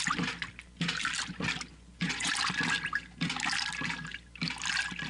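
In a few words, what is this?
noise bursts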